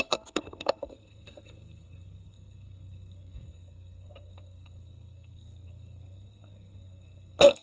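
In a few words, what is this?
air rifle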